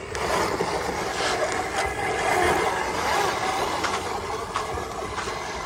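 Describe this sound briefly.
Toy RC off-road car's electric motor whining, its pitch rising and falling as the car speeds up and slows. Splashing and the clatter of tyres on stones go with it as it drives through shallow water and over rocks.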